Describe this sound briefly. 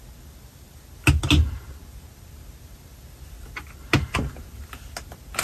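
BMW iDrive controller knob being pressed and turned to step through the dashboard menus.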